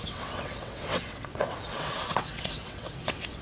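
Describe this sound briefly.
Scattered knocks and thuds of boots being handled, pulled on and set down on concrete.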